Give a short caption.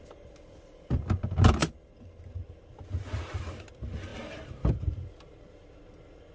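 Dry cat kibble rattling and clattering as it is poured into a bowl and handled.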